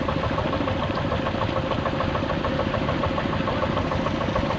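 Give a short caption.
Two-wheel hand tractor's single-cylinder diesel engine running steadily at an even speed.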